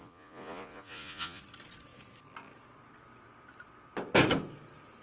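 Split pecan logs being pulled out of a stainless steel warmer cabinet: wood scraping and clattering against the metal shelf and doors, with one loud knock about four seconds in.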